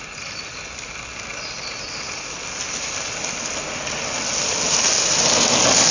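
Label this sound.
ambient noise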